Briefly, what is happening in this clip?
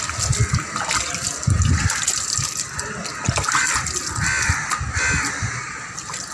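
Hands being lathered with bar soap and rinsed with water poured from a plastic jug, splashing onto concrete. Crows caw repeatedly throughout.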